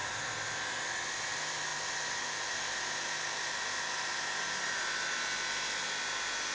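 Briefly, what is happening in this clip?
Glass edging machine running steadily, its motors whirring as a glass sheet is carried along the chain-track conveyor.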